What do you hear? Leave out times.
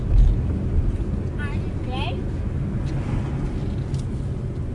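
Car driving, heard from inside the cabin: a steady low engine and tyre rumble.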